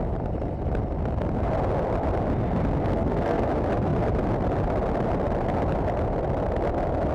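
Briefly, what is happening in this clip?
Honda CBF1000 inline-four motorcycle cruising at steady speed, heard as a constant rush of wind on the microphone mixed with engine and road noise.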